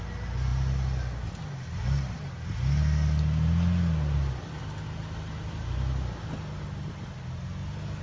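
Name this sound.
jeep engine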